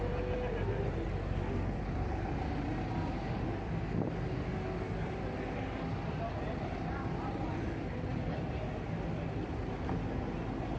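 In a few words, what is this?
car door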